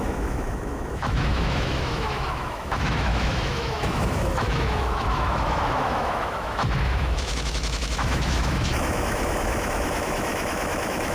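Gunfire and booms: a dense, continuous low rumble broken by sharp reports every second or two.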